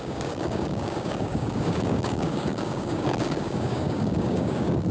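Wind rushing over a microphone on a moving bicycle: a loud, steady low rush with a few faint clicks from the bike.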